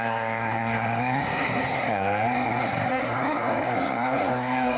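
Small motorcycle engine revved high and held there during a burnout, the rear tyre spinning and smoking. The pitch wavers a little as the throttle is worked.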